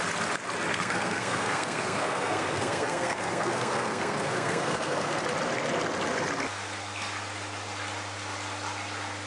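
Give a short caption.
Water pouring from a koi pond filter's outlet pipe and splashing into the pond: a steady rush of falling water.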